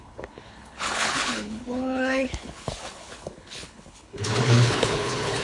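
Camera being handled and repositioned: rubbing and knocks on the microphone, growing louder near the end. A short held voice sound about one and a half seconds in.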